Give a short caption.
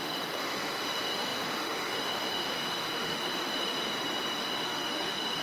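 Steady chorus of insects, several holding unbroken high tones over a dense, even hiss.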